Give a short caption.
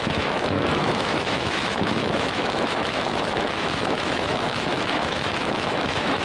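Fireworks: a dense, continuous crackling and popping from many firecrackers and rockets.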